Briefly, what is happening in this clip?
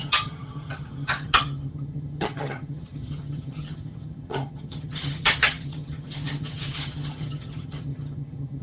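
Trading cards and hard plastic card holders being handled on a table: scattered light clicks and taps with brief rustling, over a steady low hum.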